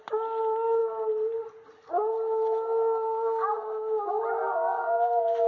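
Hunting hounds baying in long, drawn-out howls, with a short break about one and a half seconds in. In the second half a second dog's voice overlaps the first.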